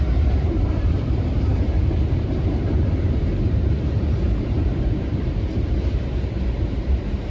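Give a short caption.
Freight cars of a Canadian National manifest train, gondolas and tank cars, rolling past on a concrete overpass: a steady, loud rumble of steel wheels on rail.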